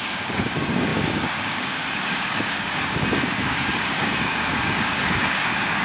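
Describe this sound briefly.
John Deere 6250R tractor's six-cylinder diesel running under load as it pulls a Case IH LB436 HD large square baler picking up and baling straw, the baler's mechanism clattering along with the engine.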